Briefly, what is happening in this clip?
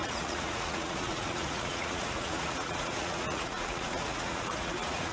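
Wind rushing steadily across the wetland, an even hiss with a few faint ticks.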